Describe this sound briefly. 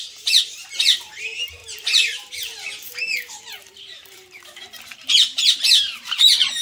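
Indian ringneck parakeets giving short, shrill squawks again and again, singly and in quick runs.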